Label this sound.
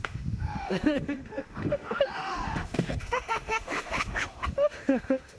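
air gun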